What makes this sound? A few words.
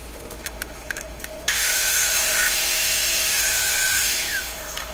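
power drill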